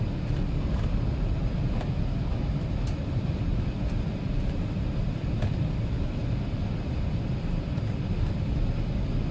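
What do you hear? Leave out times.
Steady cabin noise inside an Airbus A380 taxiing: an even low rumble with a broad hiss over it and a few faint clicks.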